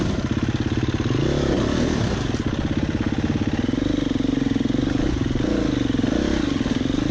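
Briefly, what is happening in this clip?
A Husqvarna FE 250 enduro motorcycle's single-cylinder four-stroke engine running at low to middle revs, its pitch rising and falling as the throttle is worked over rough ground. Short knocks from the bike over rocks are scattered through.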